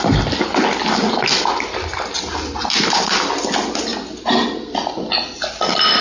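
Miniature dachshund puppies' claws and paws clicking and tapping irregularly on a hard vinyl floor as they scamper about, with a short high-pitched squeal about six seconds in.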